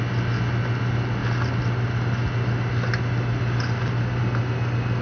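Steady low hum, with faint rustling and a few light clicks as nylon harness webbing is threaded through the slots of a metal buckle.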